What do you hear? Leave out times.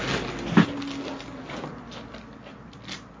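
Cardboard shipping box and foam packing being handled, with scattered knocks.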